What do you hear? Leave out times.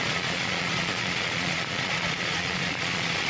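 Jeep Wrangler TJ engine running steadily under a constant hiss of rain.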